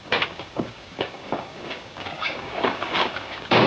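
Light, irregular clicks, knocks and clothing rustle as a spring-loaded derringer holster rig is unstrapped from a man's arm, with a louder knock near the end.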